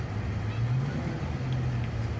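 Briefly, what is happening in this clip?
Parade vehicles passing slowly at close range, their engines making a steady low drone.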